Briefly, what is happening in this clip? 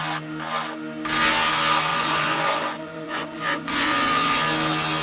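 Gouge cutting the outside of a spinning dry cherry bowl blank on a wood lathe: a hissing, rasping cut in four long passes, with a couple of short touches between them.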